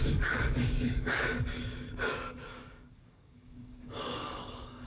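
A man panting in quick, heavy breaths that slow and fade over about three seconds, then one long exhale about four seconds in: breathing hard after being startled awake from a nightmare.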